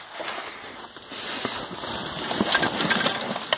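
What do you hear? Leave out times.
Rustling and handling noise from a handheld camera carried close against hair and clothing, with scattered small knocks and clicks as the person moves.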